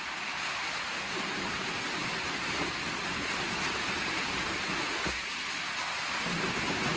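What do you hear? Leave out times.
Steady hiss of rain falling on a sheet-metal shed.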